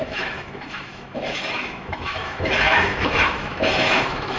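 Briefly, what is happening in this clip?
Kitchen knife slicing through a raw carrot on a plastic cutting board, one cutting stroke after another with the blade meeting the board.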